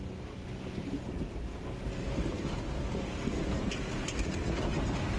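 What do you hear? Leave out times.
Jeep Wrangler JK engine pulling up a steep dirt hill under load, growing louder as it climbs.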